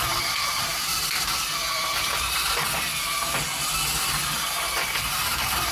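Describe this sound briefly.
Small battery motors and gearing of Motor Tomica toy trucks whirring steadily as they drive around a plastic track, with scattered sharp clicks.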